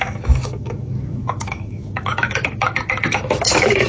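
A model locomotive body shell being swished around by hand in a shallow liquid bath in a basin. Small irregular clicks and knocks grow busier about two seconds in, with light splashing near the end.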